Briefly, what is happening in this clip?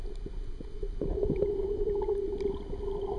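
Underwater sound picked up by a submerged waterproof camera: a muffled low rumble with scattered sharp clicks and crackles.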